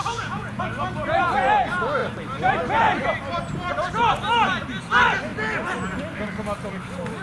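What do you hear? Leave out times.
Rugby players shouting short, unintelligible calls to each other across the field, several voices in quick succession.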